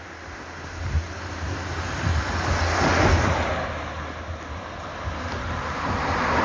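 Two cars passing close one after the other on a paved road, their tyre and engine noise swelling and fading. The first is loudest about two and a half seconds in, the second a few seconds later.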